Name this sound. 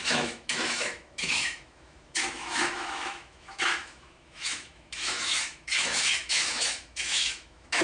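trowel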